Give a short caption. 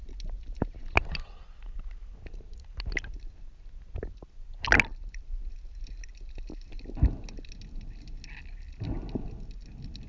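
Water sounds heard underwater through a camera housing as a spearfisher swims: a steady low rumble with scattered clicks and knocks.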